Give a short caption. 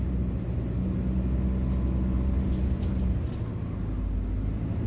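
Alexander Dennis Enviro400H hybrid double-decker bus under way, heard from inside the upper deck: a steady low drone from the drivetrain with road rumble. Its note drops away briefly a few times before picking up again.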